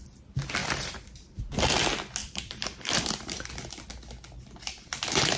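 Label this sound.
plastic bag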